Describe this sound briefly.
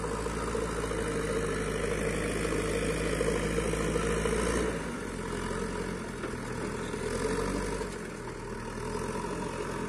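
JCB backhoe loader's diesel engine running under load while the front bucket pushes and levels soil.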